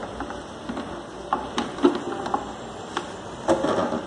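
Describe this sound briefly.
Plastic tubing and push-fit connectors on a reverse-osmosis water purifier being handled and connected: a run of small clicks and knocks.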